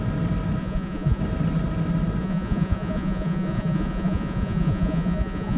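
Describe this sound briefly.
Helicopter in flight heard from inside the aircraft: a loud, steady engine and rotor drone with several steady whining tones over it.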